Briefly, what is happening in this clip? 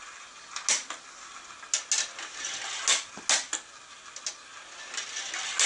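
Balls of a Magnext icoaster ball-run toy clicking and clacking along its tracks. The sharp clicks come irregularly, sometimes several in quick succession, over a faint steady rattle.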